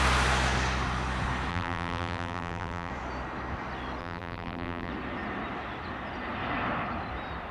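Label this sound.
jet airliner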